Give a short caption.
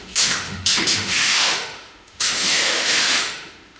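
Painted canvas being torn into strips by hand.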